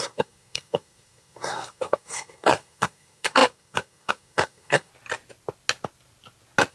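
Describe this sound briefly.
Close-miked chewing of crunchy turmeric-braised frog: a fast, irregular run of sharp crunching clicks.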